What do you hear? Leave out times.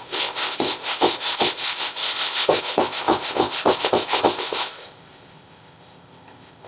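Sandpaper scuffing the thick, crazed shellac finish of a wooden radio cabinet in quick back-and-forth strokes. It roughens only the top layer, to break the glaze and smooth out the fine cracks.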